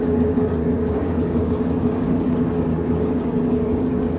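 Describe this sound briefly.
Pilatus Railway electric rack railcar running downhill: a steady whine from the drive over a low running rumble.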